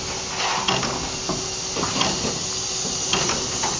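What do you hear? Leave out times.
German class 41 two-cylinder steam locomotive hissing steam as it starts away from a standstill.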